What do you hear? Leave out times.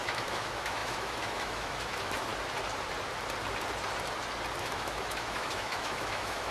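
Steady rain: an even, unbroken hiss with individual drops ticking through it.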